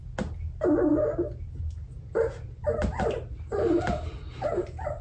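Two-week-old F1b Goldendoodle puppies crying, about six short, wavering calls spread over a few seconds.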